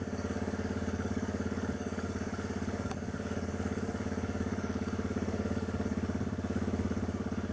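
ATV engine idling steadily with an even, rapid pulse.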